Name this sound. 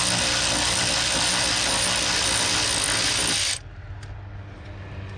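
machine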